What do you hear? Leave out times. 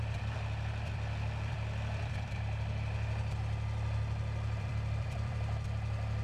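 1973 Massey Ferguson 135 tractor engine running steadily at idle.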